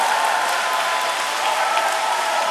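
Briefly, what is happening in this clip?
Concert-hall audience applauding after the duet, a dense spread of hand claps with voices calling out in the crowd.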